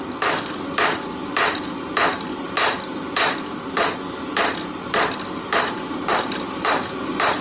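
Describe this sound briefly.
Hand hammer striking the hot tip of a steel bar on an anvil, forging it out flat into a leaf shape.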